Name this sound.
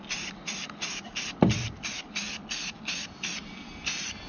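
spray paint can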